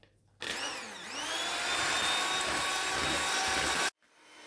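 Electric hand mixer whipping heavy cream into whipped cream, its motor running at speed with a high whine. It starts suddenly about half a second in, cuts off abruptly about four seconds in, then runs again more quietly near the end.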